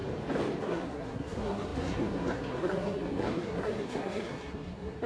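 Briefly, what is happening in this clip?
Freight train of covered hopper cars rolling past close by: steady rumble with steel wheels clacking in uneven runs of clicks.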